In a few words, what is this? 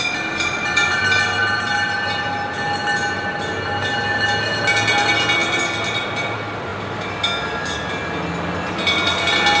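fire engine bell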